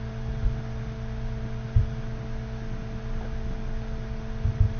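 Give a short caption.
Steady electrical hum with several low steady tones, picked up by the recording microphone.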